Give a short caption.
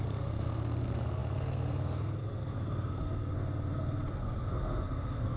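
Harley-Davidson Sportster's V-twin engine running steadily under way, picked up close by a camera mounted on the bike, its note drifting slightly up and down with the throttle.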